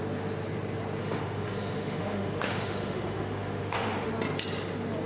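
Badminton rally: rackets strike the shuttlecock sharply twice, about a second and a half apart, with short high squeaks of shoes on the wooden court floor, over a steady low hum.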